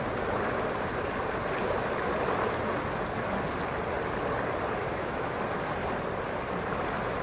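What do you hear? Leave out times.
River water rushing steadily over a shallow rocky riffle, an even, unbroken rush of noise.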